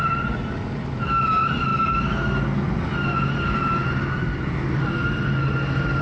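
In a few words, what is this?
siren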